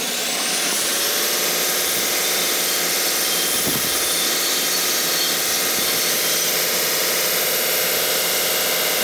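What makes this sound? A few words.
power tool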